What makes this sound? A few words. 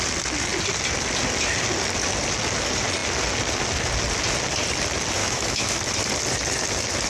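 rain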